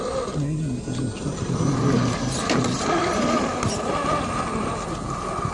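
Scale RC crawler's brushless electric motor and gear drivetrain whining steadily as it crawls up a bark-covered mound, with a few sharp clicks about two and a half and three and a half seconds in. The whine fades near the end.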